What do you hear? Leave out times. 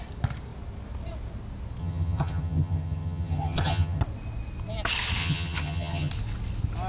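Beach volleyball rally.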